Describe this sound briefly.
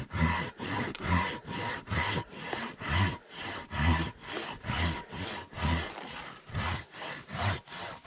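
Silky hand pruning saw cutting through a fallen tree.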